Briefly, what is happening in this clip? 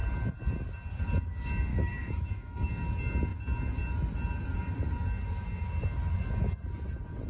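Freight cars of a BNSF manifest train rolling through a grade crossing: a steady low rumble of wheels on rail, with sharp clicks and clunks as the wheels cross the joints. The crossing signal bells ring steadily over it.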